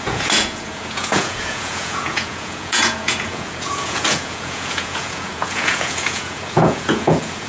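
Wheel brace clanking on the wheel nuts of a steel car wheel as they are slackened one by one: about eight separate sharp metal clicks and knocks, the socket being seated on each nut and the brace being pushed round.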